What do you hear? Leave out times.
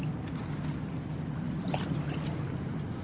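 Small waves lapping and splashing against jetty rocks at the water's edge, over a steady low hum of boat motors in the channel.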